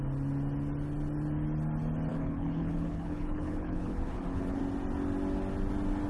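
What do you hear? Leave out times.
BMW E36 318is four-cylinder race car engine heard from inside the stripped cabin at full throttle.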